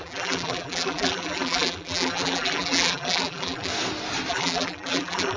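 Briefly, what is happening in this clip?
Motor-driven winches of a kite-control robot rig running, reeling line in and out back and forth, a rough mechanical whirr with frequent brief dips.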